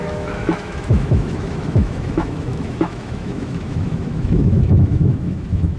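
Rain falling steadily, with scattered close drops splashing, and a low rumble of thunder about four and a half seconds in.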